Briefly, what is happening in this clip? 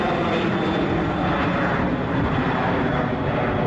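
Cessna Citation Excel business jet on its takeoff roll, its twin turbofan engines at takeoff power: a steady high whine over a loud, continuous rush of jet noise.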